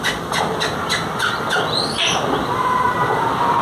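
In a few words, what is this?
animal call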